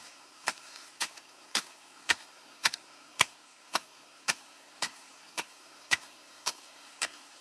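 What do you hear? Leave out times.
A wooden digging stick is jabbed over and over into hard clay soil, loosening the clay.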